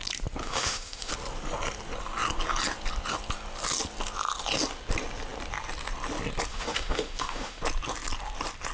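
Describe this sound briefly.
A person biting into and chewing a breadcrumb-coated fried bun: a dense, irregular run of crisp crunching clicks.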